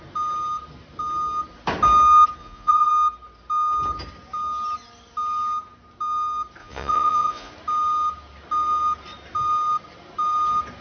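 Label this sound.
reversing alarm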